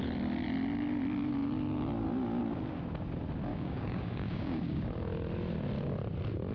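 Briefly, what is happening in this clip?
Sport quad's engine heard from the rider's helmet, revving up and down again and again as it is ridden hard over rough dirt track, with wind and other quads' engines mixed in.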